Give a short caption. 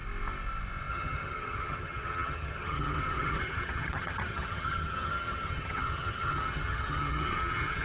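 A Bajaj Boxer CT 100 motorcycle's single-cylinder four-stroke engine running as the bike rides along.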